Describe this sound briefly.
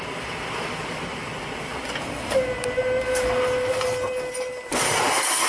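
Steady engine and road noise from a moving car.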